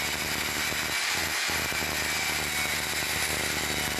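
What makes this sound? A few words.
hammer drill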